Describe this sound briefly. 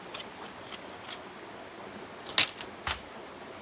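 Machete chopping into bamboo.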